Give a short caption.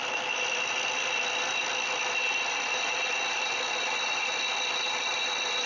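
Milling machine face-milling cast aluminium with a three-insert carbide cutter: a loud, steady cutting noise with a constant whine over it as the cutter takes a pass across the workpiece.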